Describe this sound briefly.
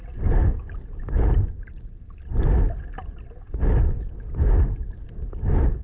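Swimming strokes heard from underwater.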